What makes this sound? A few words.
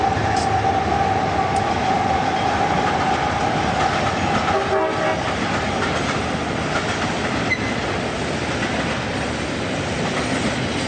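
steam train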